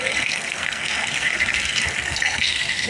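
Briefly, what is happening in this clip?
Steady stream of water gushing from a wall pipe and splashing onto a wet sidewalk, a continuous even splashing hiss.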